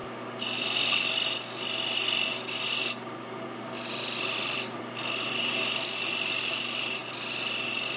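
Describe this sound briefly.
Wood lathe running with a steady hum while a parting tool cuts into a spinning mahogany blank.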